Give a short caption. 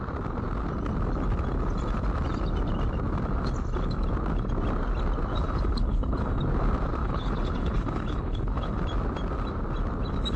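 Wind rushing steadily over the nest-cam microphone, with faint high-pitched chattering calls of bald eagles, a quick series of short notes, breaking through a few times.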